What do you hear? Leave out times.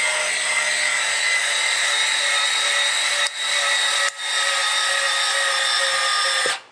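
3D-printed linear actuator's 24 V geared DC motor whining as it drives its lead screw against an aluminium can.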